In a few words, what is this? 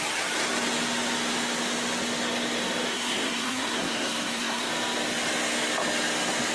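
shop vacuum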